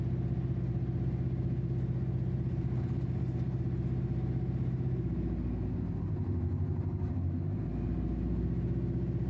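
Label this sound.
bus engine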